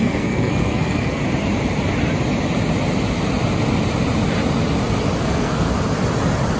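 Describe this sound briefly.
Waterfall rushing.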